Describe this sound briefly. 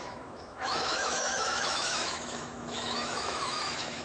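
Traxxas Rustler VXL RC truck's brushless electric motor whining under throttle as the truck drives on grass.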